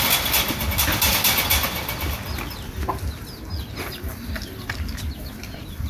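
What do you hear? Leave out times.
Chickens clucking and chirping softly.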